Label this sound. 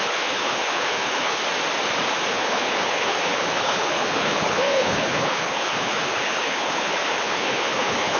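fountain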